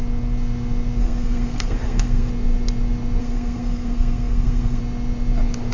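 Small clicks and taps of multimeter test probes being worked against a plastic wiring connector: a couple about two seconds in and a cluster near the end, over a steady low hum.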